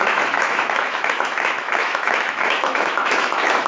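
Audience applauding, a dense and steady run of hand claps.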